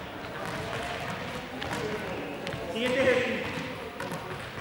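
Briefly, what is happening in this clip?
People talking in a large sports hall, with frequent short thuds and bounces against the floor.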